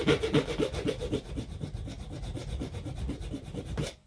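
A blade scraping quick back-and-forth strokes into a car starter motor's housing, scratching alignment marks for reassembly; the scraping stops abruptly about four seconds in.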